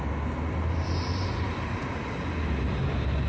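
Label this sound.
traffic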